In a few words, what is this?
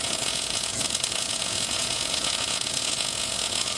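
welder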